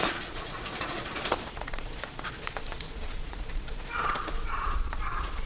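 Light metal clicks and clinks as the panels of a folding metal stove windscreen are fitted into place, over a steady hiss of rain. A low rumble sets in about three and a half seconds in.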